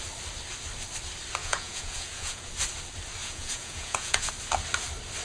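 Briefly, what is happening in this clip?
Microfiber pad wiping cleaner over a bowling ball's surface: scattered short rubbing and clicking noises, a few squeaky, over a steady low hum.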